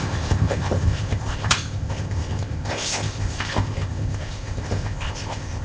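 Blackout fabric window shade being rolled up by hand: a quiet rubbing and rustling of the cloth, with a few faint brushes, over a steady low room hum.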